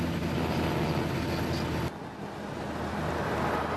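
Steady engine drone and road noise inside a semi-truck's cab at highway speed. There is a short drop in level about two seconds in.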